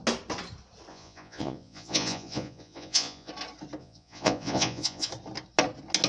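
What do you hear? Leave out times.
Socket wrench clicking and metal tools knocking as the nuts holding a riding mower's starter solenoid are undone, with scattered handling clatter throughout.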